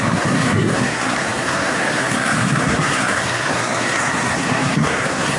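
The twin 380 brushed electric motors of a small RC speedboat running steadily at a distance while it tows a buoy, heard as a faint even whine, with a few soft low rumbles.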